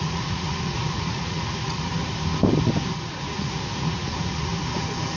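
Steady hum of a river passenger ship's engines and onboard machinery under way, with a brief louder sound about two and a half seconds in.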